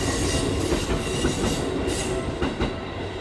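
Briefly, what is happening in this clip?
Japanese level-crossing alarm bell ringing in a steady repeating pattern while a Seibu commuter train passes.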